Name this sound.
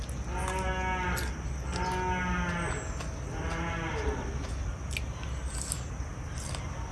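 livestock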